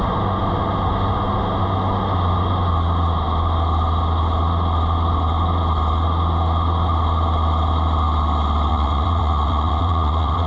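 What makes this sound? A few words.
vehicle engine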